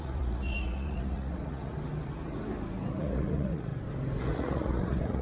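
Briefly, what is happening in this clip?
A motor vehicle's engine running with a steady low hum amid street noise.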